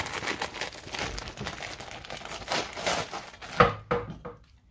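Plastic wrapper of an Indomie Mi Goreng instant noodle packet crinkling and rustling as it is handled. A little under four seconds in, one sharp knock rings briefly, followed by two or three softer knocks.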